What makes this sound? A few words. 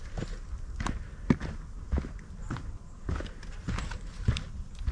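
footsteps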